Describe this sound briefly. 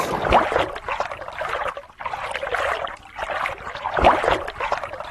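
Water sloshing and gurgling around an action camera's housing as it rises to the surface and bobs in the swell.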